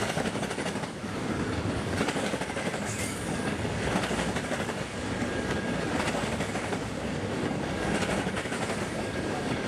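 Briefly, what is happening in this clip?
CSX freight train's cars rolling past, steel wheels clattering on the rails in a loud, steady rumble.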